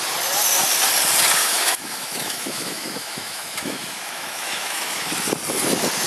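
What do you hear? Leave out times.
Electric radio-controlled oval racing trucks with 17.5-turn brushless motors running laps, a steady high hiss of motors and tyres.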